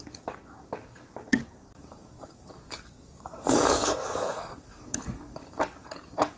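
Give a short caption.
Close-up mouth sounds of eating spicy enoki mushrooms.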